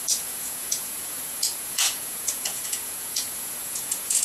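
Irregular sharp clicks and ticks, one louder about two seconds in and a quick run of them near the end, from a soldering iron working the pins of a CRT TV flyback transformer as the transformer is forced out of the circuit board.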